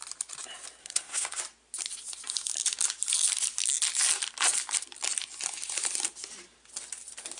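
A trading-card pack wrapper crinkling and crackling as it is pulled and torn open by hand. The crackle is densest and loudest around the middle.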